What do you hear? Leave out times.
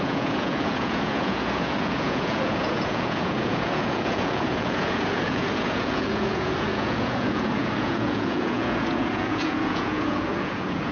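Street traffic.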